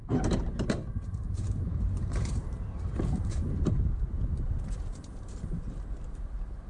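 Wind buffeting the microphone as a low rumble, with clicks and knocks as the Nissan NT400 Cabstar's passenger cab door is unlatched and swung open, about two and a half to three and a half seconds in.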